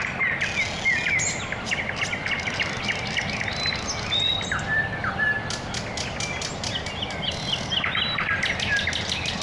район Орехово-Борисово Северное, Москва, Россия - Morning birds
Quiet early morning.
Tech: Sony ECM-MS2 -> Marantz PMD-661.
Processing: iZotope RXII (Eq, Gain).